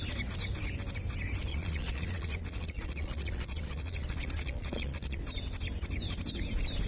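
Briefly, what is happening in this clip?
Birds chirping in clusters of short, high, quickly falling calls over a steady high-pitched tone.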